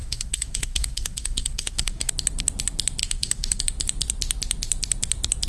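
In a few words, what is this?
keyboard switch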